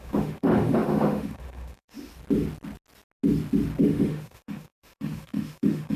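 Whiteboard marker writing on a whiteboard: a run of short rubbing strokes, one per pen movement, with brief silent gaps between them.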